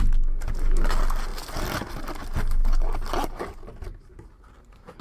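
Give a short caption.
Foil wrappers of 2020 Topps Update Baseball hobby packs crinkling in several short bursts as the packs are handled and stacked.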